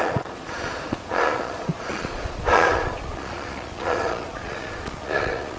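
A hiker breathing hard while walking a trail, a breath roughly every second and a half.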